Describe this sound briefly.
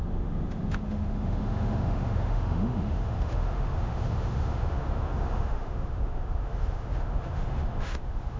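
A scraper drags softened antifouling paint off a fiberglass hull in slow motion, so the scrape comes out as a long, steady, low rasp with a few faint clicks.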